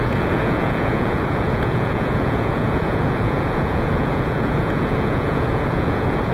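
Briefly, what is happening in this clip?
Steady, even rushing background noise, with no ball strikes or other distinct sounds.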